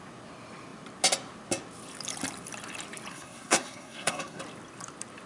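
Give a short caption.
Water trickling and splashing as it is poured from a plastic canteen into a steel canteen cup.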